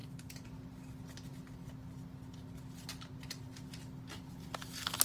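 Steady low hum with a few faint clicks. In the last second or so a plastic blind-bag wrapper is handled, crinkling and rustling.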